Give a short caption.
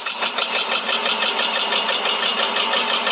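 Metal lathe turning a steel truck rim.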